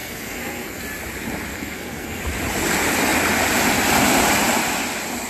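Small waves breaking and washing up a sandy beach, the rush of water swelling louder about three seconds in and easing off near the end.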